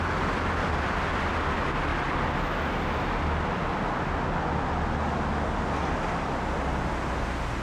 Perugia, Italia - the mouth of the Kennedy tunnel
traffic in front of the tunnel
[XY: smk-h8k -> fr2le]